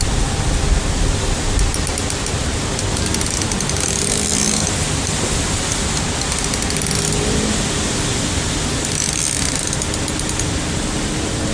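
Fishing reel ratcheting in about four short spurts of rapid ticks, each about a second long.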